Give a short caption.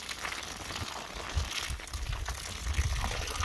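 Rainwater gushing from a roof drain spout and splashing onto a foot and the wet ground, over the steady hiss of heavy rain.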